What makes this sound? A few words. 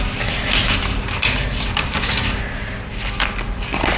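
paper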